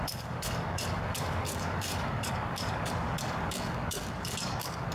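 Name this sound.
broom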